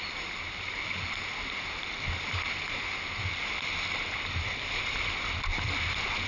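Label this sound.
river rapids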